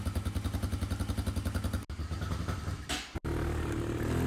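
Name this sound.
motorbike engine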